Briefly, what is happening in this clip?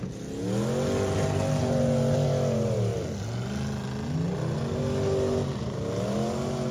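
Mud truck engine revving hard and easing off over and over. Its pitch climbs and falls in long sweeps.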